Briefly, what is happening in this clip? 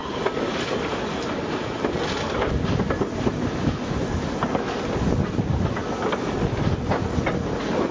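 A 1928 German-built wood-fired steam locomotive running with its train, the wagons clattering steadily over the rails. Its steam whistle gives three short toots.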